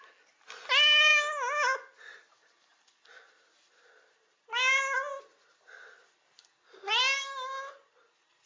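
Black-and-white domestic cat meowing loudly four times, a few seconds apart, greeting its owner back home. The first meow is already under way at the start, and the second is long and wavers at its end.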